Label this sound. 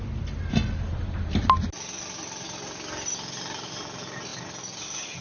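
impacts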